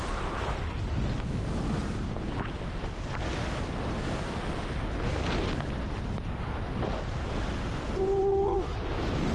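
Wind rushing over the microphone of a skier's camera during a downhill run, with skis sliding on snow beneath it. A short tone sounds about eight and a half seconds in.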